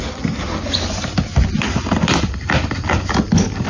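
Irregular light taps and knocks as a cardboard box is handled and opened on a tile floor, with the sharpest knock near the end.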